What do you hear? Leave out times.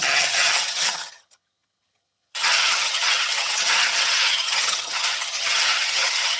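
Small snails being scrubbed by hand in a stainless steel bowl of water: their shells clatter against each other and the metal bowl, with water splashing.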